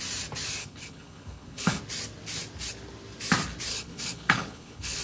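Aerosol spray can hissing onto a steel billhook blade in a series of short bursts, about seven, several of them starting with a sharp click.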